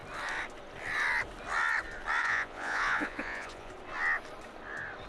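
Birds calling: a series of about eight short calls, close together at first, then spaced out and fainter near the end.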